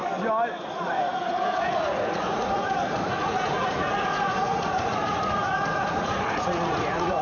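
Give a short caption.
Crowd of spectators shouting and calling out over one another, a loud, steady din of overlapping voices with some long held shouts.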